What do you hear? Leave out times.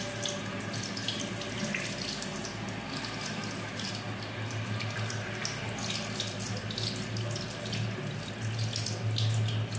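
Tap water running into a sink and splashing over a wet kitten held under the stream, faint, with small irregular splashes and a steady low hum underneath.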